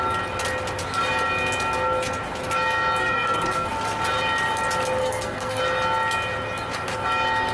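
Church bells ringing in a steady peal, a fresh strike swelling a little more than once a second over the ringing of the last, with sharp little ticks of rain dripping.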